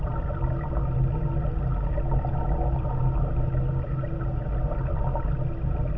Mizarai, Lithuania, dam railing
Raings of small dam. Geophones contact recording
Alytaus apskritis, Lietuva, 8 September, 19:50